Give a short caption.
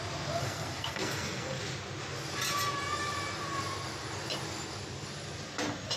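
A steel spoon clinking and scraping against a steel pot and plate as cooked rice is served: a handful of short metallic clinks, one of them ringing briefly, over a steady low background hum.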